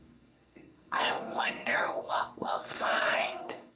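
A woman whispering softly. It starts about a second in and lasts nearly three seconds.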